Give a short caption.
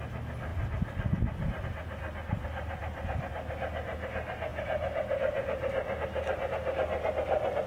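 Garden-scale model train rolling along its track with a steady, fast, rhythmic clatter.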